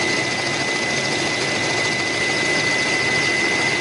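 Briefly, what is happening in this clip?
Loud, steady engine roar with a constant high whine running through it, starting abruptly.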